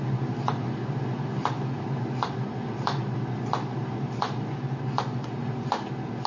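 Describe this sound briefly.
A kitchen knife slicing a cucumber on a plastic cutting board. A few scattered clicks come first.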